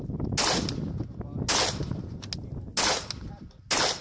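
AR-15 rifle firing four shots about a second apart at steel targets, with fainter ticks between the shots.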